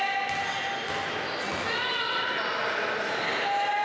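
Basketball gym noise during a free throw: voices calling out across the hall, with a basketball bouncing on the court.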